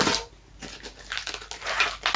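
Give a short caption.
Plastic shrink-wrap crinkling and rustling as aluminium drink cans are pulled out of a wrapped tray.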